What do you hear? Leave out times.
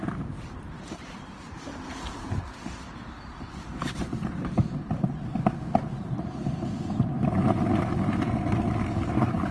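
Skateboard wheels rolling over pavement: a steady rumble with irregular clacks over the joints and grit.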